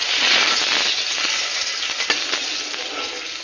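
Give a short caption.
Turmeric-coated fish pieces sizzling as they shallow-fry in hot oil in an iron kadai.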